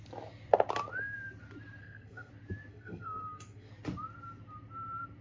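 A person whistling a wandering tune to themselves for about five seconds, with small clicks and knocks of plastic toy accessories being handled. The loudest knock comes about half a second in.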